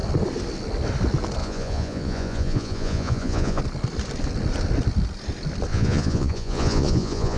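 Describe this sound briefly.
Mountain bike riding fast down a rocky gravel trail: wind buffeting the action camera's microphone over tyres rolling on loose stone and the bike rattling over the bumps.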